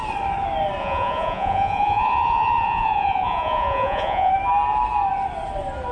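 Emergency vehicle sirens: a two-tone siren switching between two steady pitches, with a wailing siren sweeping down and up several times over it. The wail slides lower and fades out a little before the end, and the whole sound gets quieter near the end.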